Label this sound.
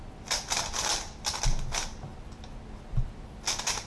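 puzzle cube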